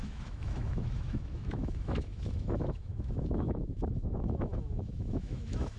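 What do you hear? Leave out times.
Wind buffeting the microphone in a steady low rumble, with choppy lake water slapping against a boat hull in short, irregular knocks.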